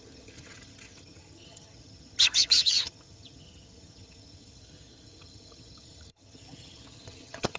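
A quick run of high bird chirps, the loudest sound, about two seconds in, over a faint steady outdoor background. A single sharp click comes near the end.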